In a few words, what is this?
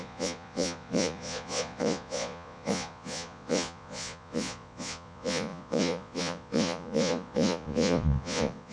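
hand brushing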